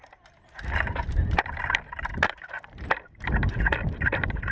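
Handling noise from a camera mounted on a Springfield drill rifle as the rifle is swung and caught. There are two rumbling gusts of air rush, about a second in and near the end, and many sharp clicks and knocks of hands striking the rifle.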